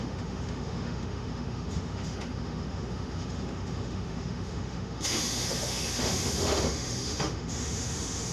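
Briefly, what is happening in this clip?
Inside a LiAZ-5292.22 low-floor city bus under way: the diesel engine and running gear give a steady low drone.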